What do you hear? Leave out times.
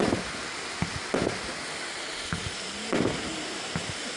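Fireworks display.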